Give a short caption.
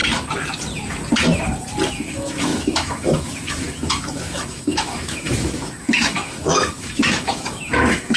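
A sow and her newborn piglets making short, irregular calls.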